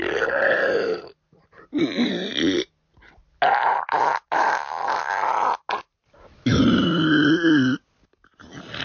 horrible gurgling monster
disturbing, creepy, beast